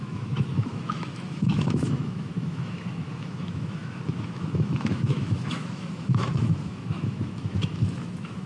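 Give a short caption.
A horse's hooves cantering on a sand arena footing, an uneven patter of soft thuds.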